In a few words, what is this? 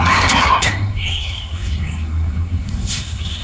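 traffic signal controller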